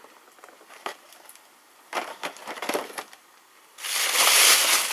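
Plastic blister-pack toy packaging clicking and crinkling as it is handled, then a plastic shopping bag rustling loudly as hands dig into it from about four seconds in.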